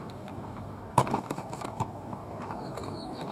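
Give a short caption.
Scattered clicks, knocks and rustles of close handling around a hollow tree trunk.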